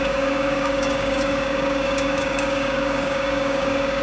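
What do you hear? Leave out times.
Steady electrical hum with a constant higher whine over faint hiss, the background noise of the workbench.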